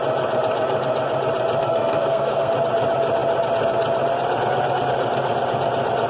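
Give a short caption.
Electric sewing machine running a zigzag stitch, its motor whirring steadily.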